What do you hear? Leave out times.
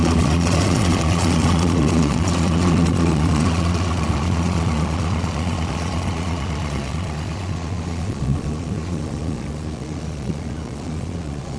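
1995 Mexican Volkswagen Beetle's air-cooled flat-four engine idling steadily, still cold shortly after a cold start.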